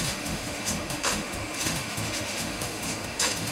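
Frying pan being swung and shaken to toss a pancake, with a steady hiss and two sharp knocks, about a second in and again near the end.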